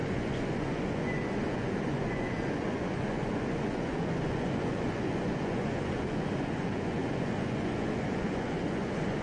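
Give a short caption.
JR East 701 series electric train running at speed, heard from inside the carriage: a steady rumble of wheels on rail with a steady low hum.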